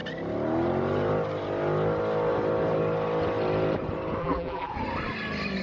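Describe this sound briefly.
Car engine revving hard and rising and falling over and over while the rear tyres squeal and skid through donuts, heard from inside the car.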